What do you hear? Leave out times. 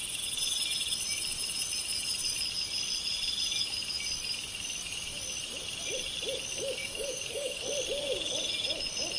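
Night insects such as crickets chirping in steady, evenly repeating high-pitched pulses.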